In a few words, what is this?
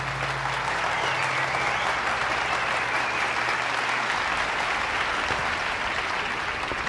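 audience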